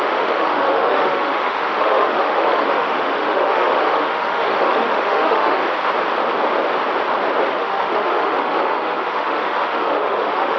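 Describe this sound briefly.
Steady rush of airflow over the onboard camera microphone of a long-range FPV aircraft in cruising flight, with a faint steady whine from the electric motor and propeller underneath.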